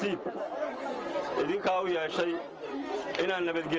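Speech only: a man speaking continuously into a handheld microphone.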